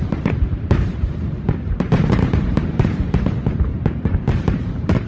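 Fireworks going off: a rapid string of sharp bangs and crackles, several a second, over a continuous low rumble, cutting off suddenly near the end.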